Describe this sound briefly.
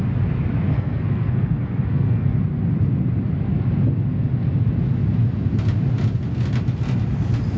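Automatic tunnel car wash equipment heard from inside the car's cabin: a steady low rumble.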